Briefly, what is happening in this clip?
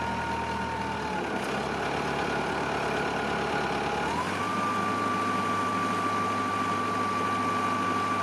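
1974 Allis-Chalmers 840 wheel loader's engine running with a steady whine.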